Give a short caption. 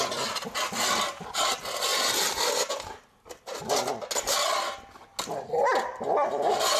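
A Labrador growling and barking in play-aggression as it paws and mouths a stainless steel plate, the plate scraping and clattering on concrete.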